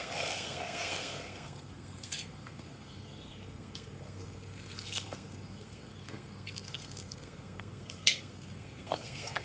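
Soaked rice being wet-ground in a hand-turned stone grinder: the stone pestle grinds round the mortar for about the first second and a half. Then water is added from a steel pot, and scattered drips and wet splashes follow, the sharpest about eight seconds in.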